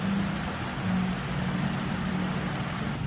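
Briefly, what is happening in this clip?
Steady outdoor background noise: an even rushing haze with a faint low hum, and no distinct events.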